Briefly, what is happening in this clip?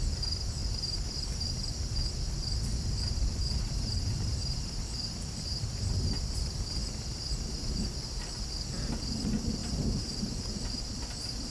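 Crickets chirping steadily.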